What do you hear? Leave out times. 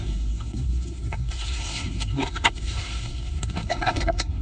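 Paintbrush scratching and tapping on a dry corn husk while the husk crackles in the hands.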